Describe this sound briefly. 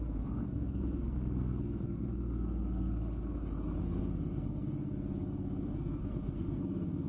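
Suzuki V-Strom 650's V-twin engine running under way, its engine speed rising and falling repeatedly, with road and wind noise.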